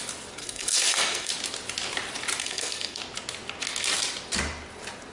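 Paper and plastic packaging crinkling and rustling as an instruction sheet is taken from its plastic bag and unfolded by hand: a steady patter of small crackles, a louder crackle about half a second in, and a soft low thump late on.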